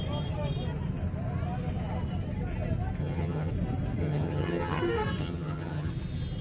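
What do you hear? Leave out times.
Inside a moving bus: steady low engine and road rumble with horns sounding several times.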